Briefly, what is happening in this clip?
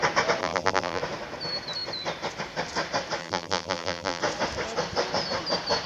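Steam locomotive working.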